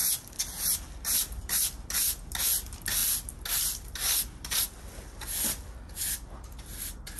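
A broom sweeping a floor in regular swishing strokes, about two a second, a little weaker in the last few seconds.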